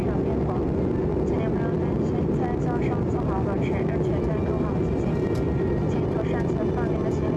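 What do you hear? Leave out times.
Steady, loud in-flight cabin noise of a light aircraft, engine and airflow together.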